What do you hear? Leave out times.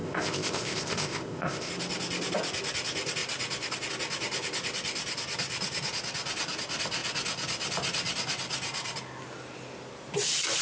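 Wooden block rubbed back and forth along a steel kitchen-knife blade with wet emery powder paste, a steady gritty rubbing that polishes out rust and scratches to bring back the whetstone-mark finish.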